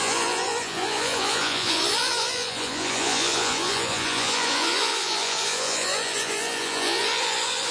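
Several 1/8-scale nitro RC truggies' small two-stroke glow engines revving, overlapping as the trucks accelerate and back off around the dirt track. The pitch keeps rising and falling in a high, buzzing whine.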